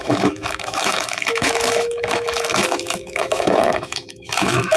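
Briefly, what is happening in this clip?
Plastic wrapping being torn and crumpled off a box of baseball trading cards: irregular crinkling and tearing crackles.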